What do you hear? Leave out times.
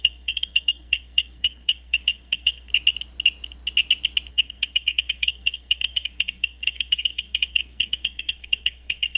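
Bat echolocation calls made audible by a Batseeker 4 bat detector: rapid trains of dry clicks.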